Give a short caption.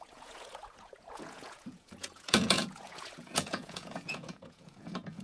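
Fishing gear being handled at a small aluminium boat: scattered knocks and clatter of a plastic box and equipment, with rustling in between.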